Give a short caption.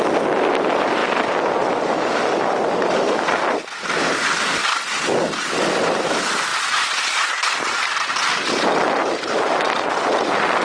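Continuous scraping and rushing of a sled sliding fast over packed snow and ice, with wind buffeting the microphone in gusts.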